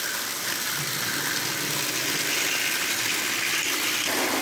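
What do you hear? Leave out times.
Tomy Trackmaster Diesel 10 battery-operated toy train running on plastic track, its small electric motor and gearbox giving a steady whine.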